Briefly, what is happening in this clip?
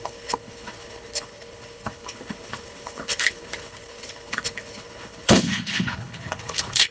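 Rifle fire on a range: several bolt-action service rifles fired one shot at a time at irregular intervals. There are about six loud cracks, each with a short echo, and fainter shots and clicks in between.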